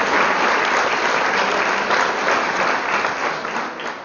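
Applause from many hands clapping, fading out near the end.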